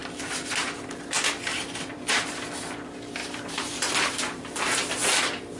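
Whiteboard eraser rubbing across a gridded dry-erase board, wiping off a worked graph in six or seven quick swipes, the longest near the end. A steady low hum runs underneath.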